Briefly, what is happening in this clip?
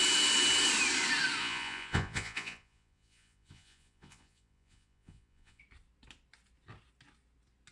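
Food processor motor running steadily with a high whine as it blends a thick chickpea falafel mixture.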